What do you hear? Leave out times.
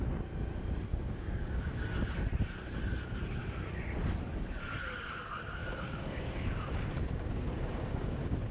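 Onboard sound of a Sodi RT8 rental kart's four-stroke engine running at racing speed, rising and falling with throttle through the corners, with heavy wind buffeting on the camera microphone.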